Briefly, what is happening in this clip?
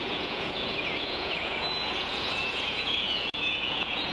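Birds chirping over a steady outdoor hiss, many short calls in quick succession.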